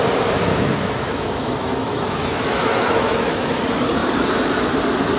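Steady mechanical drone with a faint steady hum, like blower machinery running.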